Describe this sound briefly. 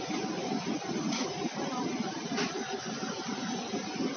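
Steady drone of engines running on an airport apron.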